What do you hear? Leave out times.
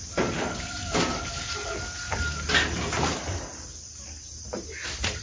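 Insects trill steadily as a high thin background, with scattered light knocks and rustles in the first part.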